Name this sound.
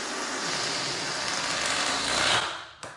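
balloon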